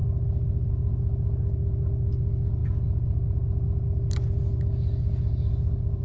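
Boat engine running steadily, a low rumble with a constant hum. A single sharp click about four seconds in.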